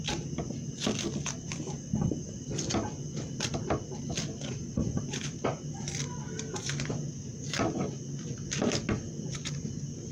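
A kitchen knife cutting into and prising off the thick skin of green plantains, giving irregular sharp clicks and scrapes every half second or so.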